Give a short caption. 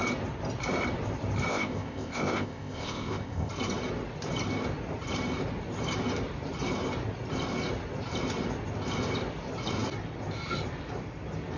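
Metal striking metal in a crankshaft workshop: a few separate ringing clinks.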